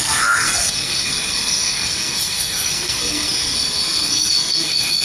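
Insects chirping in a steady high, even pulse of about four chirps a second, with one short louder call about half a second in.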